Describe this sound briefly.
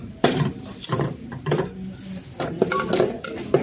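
Shop background.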